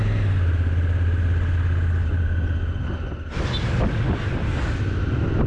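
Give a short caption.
Motorcycle engine running steadily with a deep, low rumble.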